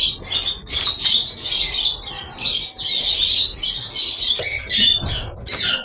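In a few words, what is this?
lovebird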